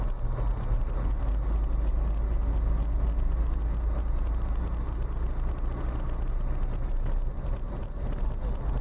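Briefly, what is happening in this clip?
Loud, steady engine and road rumble of a vehicle on the move.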